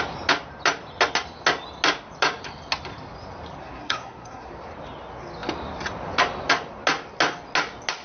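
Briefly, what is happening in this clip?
Hammer tapping steel at a Jaguar E-type's rear brake caliper, working a seized part loose: a few scattered clinks of tools first.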